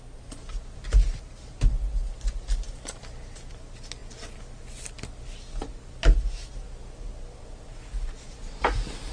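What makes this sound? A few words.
trading cards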